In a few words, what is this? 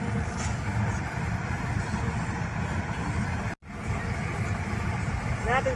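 car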